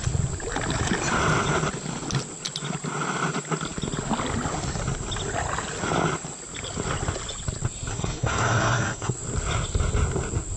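Handling noise as a smallmouth bass is brought into a plastic kayak and held by the lip: irregular splashes, knocks and rubbing on the hull, under a steady high-pitched drone.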